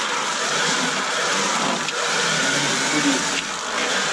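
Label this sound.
string trimmer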